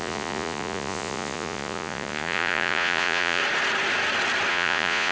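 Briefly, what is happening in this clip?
Tipper truck's engine running as its body raises.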